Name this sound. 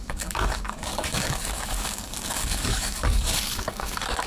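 card packaging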